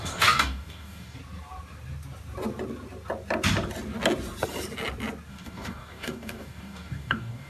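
Light handling noise: scattered small clicks, knocks and rustles of hands working plastic and metal parts inside a gas boiler, close to the microphone. There is a low hum underneath.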